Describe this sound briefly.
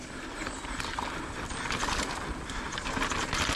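Santa Cruz Megatower full-suspension mountain bike ridden down a rough trail: steady tyre noise over dirt and rocks, with many knocks and rattles from the bike over the bumps.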